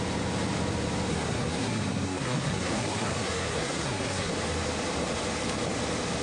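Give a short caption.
Inside a KiHa 40 series diesel railcar under way: the diesel engine's steady drone under power over constant wheel and rail running noise.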